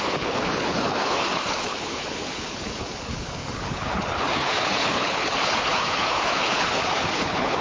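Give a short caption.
Small Gulf of Mexico waves breaking and washing up the sand at the water's edge.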